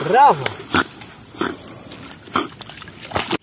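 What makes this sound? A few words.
splashing water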